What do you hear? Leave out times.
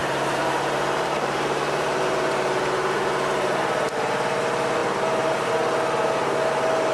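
An engine idling steadily, a constant drone with several pitched tones held throughout. A few sharp metallic clicks and knocks come through it.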